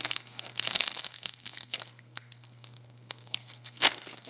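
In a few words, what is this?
foil wrapper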